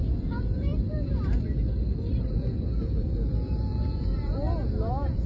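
Jet airliner cabin noise heard at a window seat: a loud, steady low rumble of engines and airflow as the plane descends on final approach to land. Faint voices carry over it, most clearly about four and a half seconds in.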